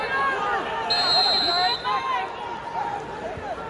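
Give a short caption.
Arena crowd noise: many voices shouting and chattering over one another.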